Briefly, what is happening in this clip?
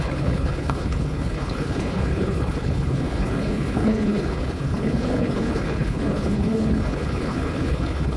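Dishwasher running through its wash cycle: a steady motor hum under rushing, sloshing water, with low moaning tones that rise and fall now and then.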